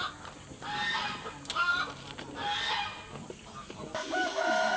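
Farmyard poultry calling: short calls about once a second, then a rooster starts a long crow about four seconds in.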